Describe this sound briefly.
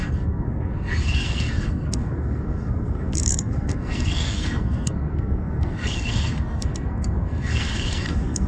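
Shimano Stella 4000XG spinning reel working against a hooked fish.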